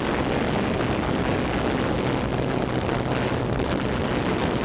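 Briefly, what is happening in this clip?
FPV drone's motors and propellers running steadily, heard through its onboard camera: a steady low hum under a dense rush of wind on the microphone.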